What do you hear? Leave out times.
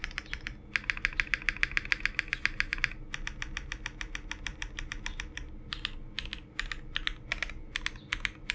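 Typing on a custom 60% mechanical keyboard: a 3D-printed, plateless, gasket-mount Inky 60 with lubed Creampaca linear switches (Cream stems in JWK Black housings, TX 75 g springs) and IFK WoB keycaps.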